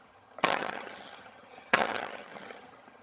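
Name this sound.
fireworks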